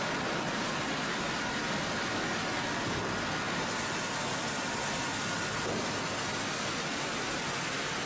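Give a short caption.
Sawmill conveyor and sawing machinery running: a steady, even din with a few faint, brief high squeaks.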